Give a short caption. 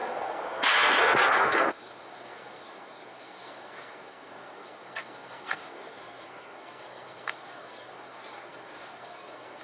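Hand work on an old straw thatch roof.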